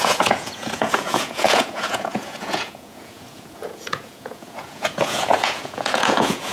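Kitchen handling sounds: crinkling, rustling and light clicks and knocks of containers and packaging as bread-dough ingredients are added. The sounds come in two busy spells, at the start and again past the middle.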